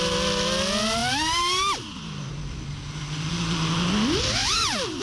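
FPV quadcopter's brushless motors whining as the throttle is worked. The pitch climbs for about two seconds and drops suddenly to a low hum, then swings up and down again near the end.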